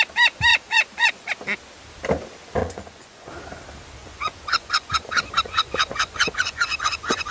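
Peregrine falcon calling: a fast run of repeated shrill cries, about five a second. The cries stop for under three seconds, with a few soft handling knocks, then start again harsher and faster.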